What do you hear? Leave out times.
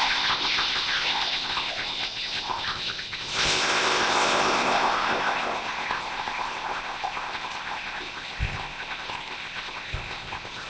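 Eggplant chunks sizzling as they are deep-fried in hot oil in a wok.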